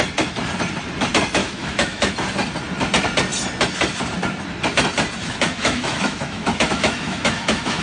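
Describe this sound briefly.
Passenger coaches of an express train rolling past close by, their wheels clicking rapidly and continuously over the rail joints.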